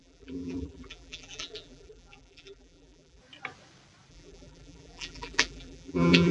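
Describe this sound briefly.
A scattered handful of light metal clicks and taps from small parts and a thin metal rod being worked against the gearshift parts in a motorcycle's aluminium crankcase.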